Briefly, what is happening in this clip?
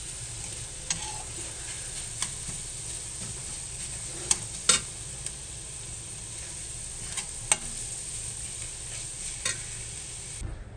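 Egg bhurji sizzling in a hot pan while a metal spatula stirs and breaks up the egg, with several sharp clicks of the spatula striking the pan.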